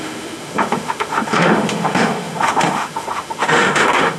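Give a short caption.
Screwdriver working the terminal screws of an electric water heater element as the wires are unhooked: scattered faint metal clicks and scrapes.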